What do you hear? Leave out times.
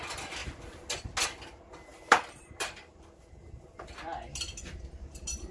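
Metal clinks, taps and knocks as cam lock parts are fitted to a galvanised steel meter box door and the door is handled and laid down on a workbench.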